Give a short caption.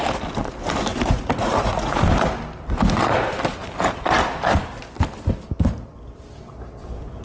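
Large cardboard box lowered over a plastic tub.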